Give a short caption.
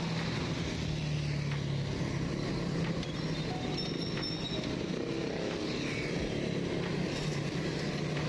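Steady drone of motor traffic, a motorcycle tricycle and passing cars and motorcycles, heard from a moving bicycle with road and wind noise on the microphone.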